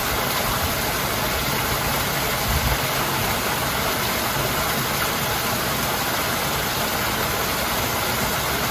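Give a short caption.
Small garden waterfall splashing steadily over rocks into a pond, a constant even sound of falling water.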